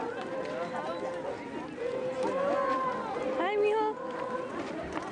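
A walking crowd talking at once, many voices overlapping, with some voices holding long, steady notes through the middle.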